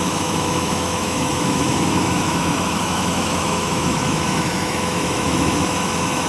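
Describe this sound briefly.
Tracked stump grinder running steadily while its cutter wheel grinds into a stump, with an even pitched whine over the engine noise.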